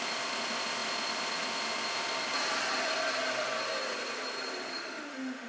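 Metal lathe running with a steady high whine. About two and a half seconds in it is switched off and the spindle winds down, its pitch falling and the sound fading away.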